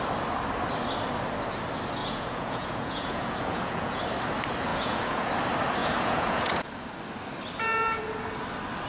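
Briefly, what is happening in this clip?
TTC subway train running along the track with a steady rumble of wheels on rail.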